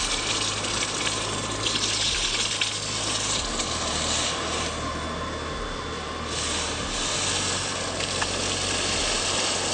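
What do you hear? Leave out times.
Red-hot rebar blacksmith tongs quenched in a bucket of water: a loud, uneven hiss and bubbling as the steel boils the water, over a low steady hum.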